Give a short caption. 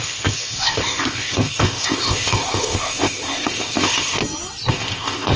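Irregular plastic clicks and knocks of a car's cabin air filter cover being handled and pressed back into its housing behind the glovebox.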